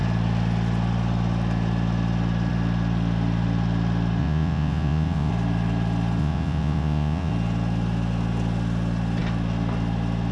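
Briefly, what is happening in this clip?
John Deere 755 compact tractor's three-cylinder diesel engine running steadily as it pulls a pickup truck on a chain.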